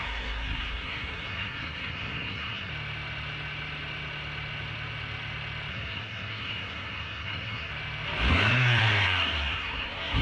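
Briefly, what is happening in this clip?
Honda Civic inline-four engine idling.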